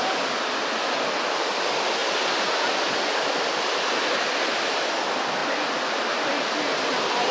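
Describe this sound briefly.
Steady rush of a forest creek's whitewater rapids tumbling over rocks.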